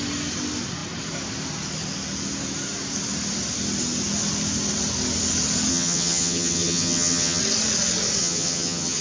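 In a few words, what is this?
road traffic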